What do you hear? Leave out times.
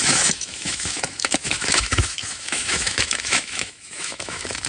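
Box cutter slitting the packing tape on a cardboard box.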